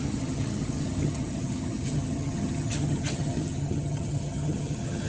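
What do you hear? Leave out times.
Car driving on a wet street, heard from inside the cabin: a steady low rumble of engine and road noise, with a few brief hissing swells of tyres on the wet pavement.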